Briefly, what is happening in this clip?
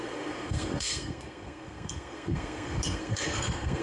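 Two metal forks clinking and scraping against a ceramic plate while cutting soft banana in melted ice cream.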